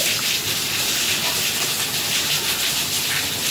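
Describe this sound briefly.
A steady, even hiss with no distinct events, strongest in the high range.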